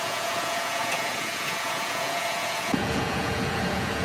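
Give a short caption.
Metal lathe running steadily, its large chuck spinning a camshaft.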